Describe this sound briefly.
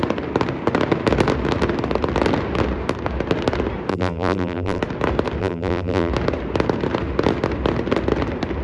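A dense fireworks barrage.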